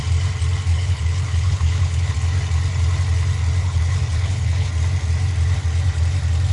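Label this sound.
car engine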